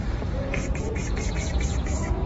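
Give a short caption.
Small birds chirping outdoors.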